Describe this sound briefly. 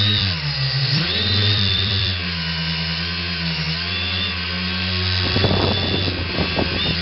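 X900 tricopter's three brushless motors and propellers buzzing in flight.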